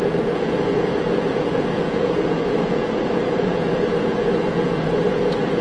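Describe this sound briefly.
Propane forced-air heater running: a steady roar from its fan and burner, with a low hum.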